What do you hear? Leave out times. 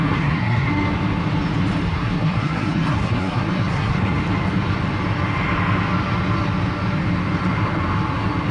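Loaded tank cars of an oil train rolling past on the rails: a steady, continuous rumble with a few faint thin high tones running over it.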